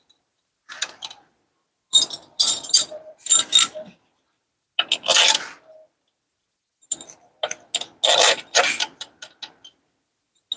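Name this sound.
bolts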